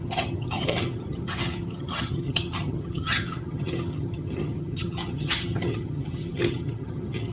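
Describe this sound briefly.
Close-up mouth sounds of a person chewing steamed fish and rice, with many short wet clicks and smacks, over a steady low hum.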